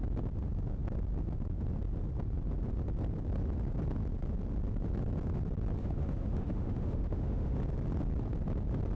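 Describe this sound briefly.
Steady low rumble of an NSX's mid-mounted V6 and road noise inside the cabin at track speed, mixed with wind buffeting on the microphone.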